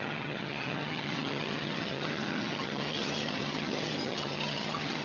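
Freight train of tank cars rolling past: a steady rumble and rush of steel wheels on rail, with scattered light clicks of wheels over the rail joints.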